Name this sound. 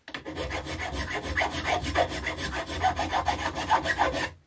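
hand file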